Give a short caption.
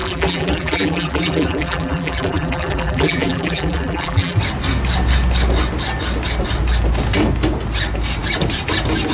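Hacksaw cutting through a metal tube clamped in a bench vise. It makes a steady rasping back-and-forth stroke.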